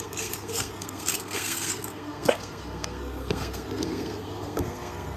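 Handling noise: a few sharp clicks and taps, the loudest about two seconds in, with brief rubbing and scraping in the first half. A faint steady hum runs underneath.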